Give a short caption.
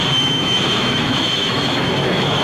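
Jet engines of the Supermarine 508, a pair of Rolls-Royce Avon turbojets, running under power as the aircraft taxis and starts its take-off run. A high, steady jet whine over a deep roar grows louder.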